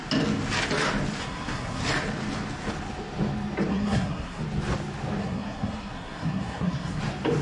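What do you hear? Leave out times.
Electric three-roll section bending machine running with a low hum that starts and stops, as a 30 × 10 mm steel flat bar is rolled through it, with scattered metallic clunks and knocks.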